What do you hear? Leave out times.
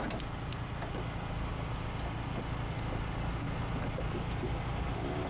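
Engines idling in a race pit area, a steady low rumble.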